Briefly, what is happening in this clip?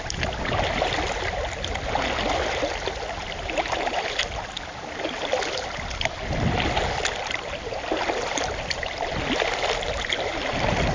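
Double-bladed kayak paddle stroking through river water: blades dipping and pulling, splashing and dripping, with water running along the moving hull.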